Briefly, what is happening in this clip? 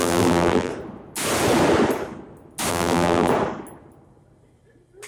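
A Stag Arms Stag-15 AR-15 pistol with a 7.5-inch barrel fires about ten very loud reports in quick groups with short pauses.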